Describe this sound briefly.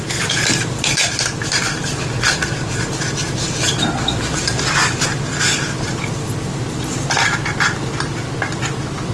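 Scattered clicks, knocks and scrapes of hands working inside a wooden box camera, freeing an old film spool with metal ends on a wooden spindle.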